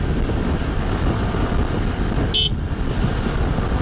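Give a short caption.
Riding noise on a Yamaha R15 V3 motorcycle under way: a steady heavy rumble of wind and engine on the mic.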